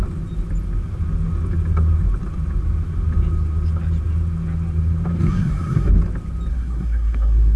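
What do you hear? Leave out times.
Off-road 4x4's engine running at low speed, a steady low rumble picked up by a camera mounted on its bonnet as it crawls along a rutted forest track.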